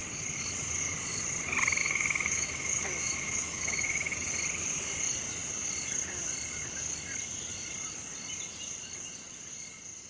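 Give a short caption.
Night chorus of frogs croaking over a steady, high insect trill.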